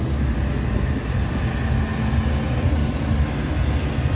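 Steady low rumble of busy city street noise.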